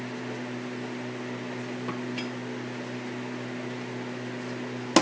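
Steady low mechanical hum. Near the end there is a sharp clatter as a frying pan is set down on the counter.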